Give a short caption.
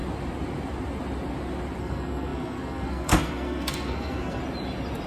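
Steady low hum of electric trains standing at a station platform, their onboard equipment running.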